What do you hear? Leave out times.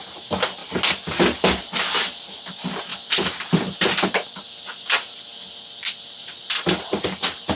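Hands working at a wooden workbench: irregular clicks, taps and knocks with a few short rustles, as paper is pressed onto a board, bar clamps and a hot glue gun are handled, and a plastic jug and measuring cup are set down, over a faint steady hiss.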